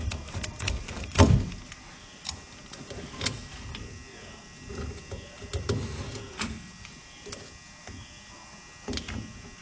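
Hand work with a screwdriver on the furnace's wiring parts: scattered clicks, taps and knocks of the tool and metal parts being handled, with one louder knock about a second in.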